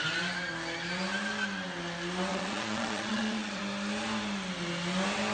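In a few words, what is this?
car burnout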